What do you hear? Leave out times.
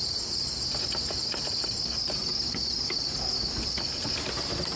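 Steady chorus of insects, a continuous high-pitched trill, with a few faint clicks and rustles.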